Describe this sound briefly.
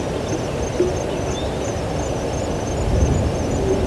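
Bushveld ambience.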